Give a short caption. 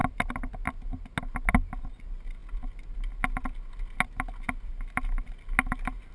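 GoPro HD camera mount rattling without let-up as a mountain bike rolls down a gravel track, over tyre crunch and a low rumble.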